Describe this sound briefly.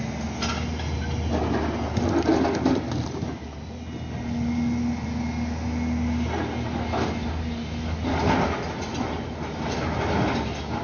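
CASE crawler excavator working in broken rock: its diesel engine drones steadily under load, and a higher hum comes and goes. Over it the bucket scrapes and rocks knock and clatter at irregular moments.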